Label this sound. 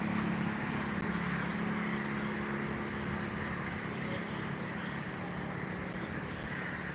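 vehicle engine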